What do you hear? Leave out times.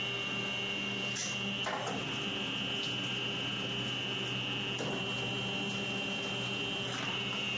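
H-type hydraulic plate-making press running: a steady motor-and-pump hum with a high whine.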